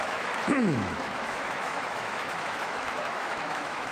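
Applause from part of a parliamentary chamber: steady clapping from a group of members, with one voice calling out in a falling tone about a second in.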